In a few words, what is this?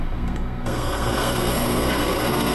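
outdoor ambience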